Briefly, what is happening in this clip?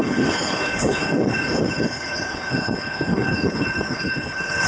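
VIA Rail passenger train passing: a diesel locomotive and its cars rolling by.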